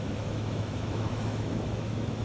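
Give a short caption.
Motorcycle engine running under way with wind rushing past.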